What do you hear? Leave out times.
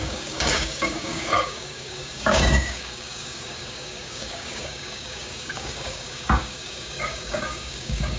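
Kitchen tap running into a stainless steel sink as dishes are washed by hand.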